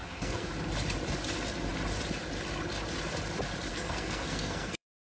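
Sailing yacht under way: wind on the microphone over a low steady rumble. It starts about half a second in and cuts off abruptly near the end.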